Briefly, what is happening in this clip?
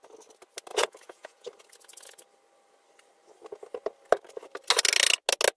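Wooden cabinet panels and clamps being handled during a glue-up: irregular knocks, clicks and rattles of boards being fitted together.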